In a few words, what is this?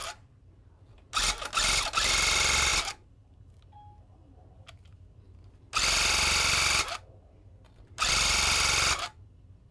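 tufting gun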